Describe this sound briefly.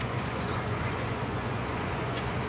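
An engine idling with a steady low hum.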